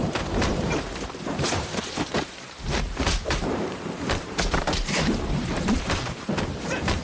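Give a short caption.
Heavy thunderstorm.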